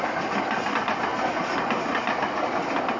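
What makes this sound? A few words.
train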